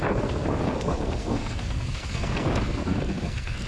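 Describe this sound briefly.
Rocky Mountain Slayer Carbon 50 mountain bike riding a trail: tyres rolling over the ground and a steady run of small clattering knocks from the bike, under heavy wind rush on the microphone.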